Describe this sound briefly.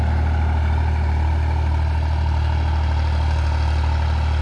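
Massey Ferguson 9500 tractor's diesel engine running steadily under load, pulling a 13-tine tiller through dry soil.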